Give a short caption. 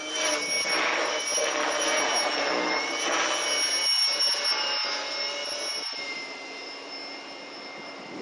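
T-Rex 600 electric RC helicopter in flight: a steady multi-tone whine from its electric motor and drive gears over rotor noise, the pitch shifting slightly as it manoeuvres.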